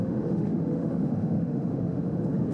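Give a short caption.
Steady in-flight cabin noise of an Airbus A330-200: an even, deep rush of airflow and jet engine noise with a faint steady hum.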